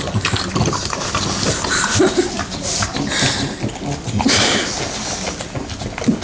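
Bulldogs licking and smacking their lips over peanut butter, with noisy breathing through their short noses; a louder burst of breath about four and a half seconds in.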